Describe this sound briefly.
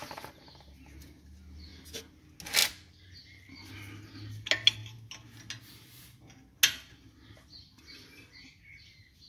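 Steel combination wrenches clinking and scraping against the lower guide pin bolt of a rear brake caliper as the bolt is worked loose. A handful of sharp metal clicks come at uneven gaps.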